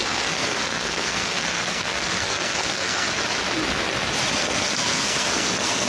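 Steady rain falling on garden plants and grass, an even wash of drops with no pause.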